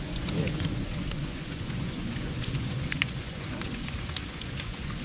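Steady rain falling, with scattered sharp ticks through it.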